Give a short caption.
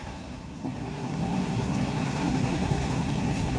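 Homemade engine-powered bandsaw mill running steadily while its blade cuts through teak. The steady drone dips briefly a few times.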